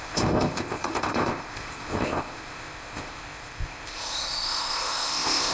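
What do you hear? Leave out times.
A few sharp hammer knocks on steel.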